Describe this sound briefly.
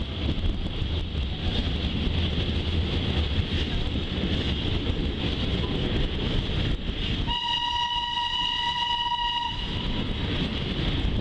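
Steady rumble and rush of a steam-hauled train running along the track, heard from a carriage window.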